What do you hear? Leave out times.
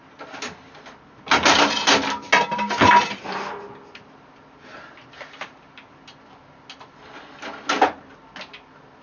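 Irregular clattering and clicking of small hard objects in short bursts.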